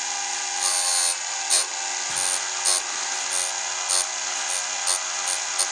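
Electric chainsaw chain sharpener running steadily, its grinding wheel touched down again and again onto a raker (depth gauge) for a first test grind. About ten short, high grinding rasps cut through the motor hum, the longest about half a second in.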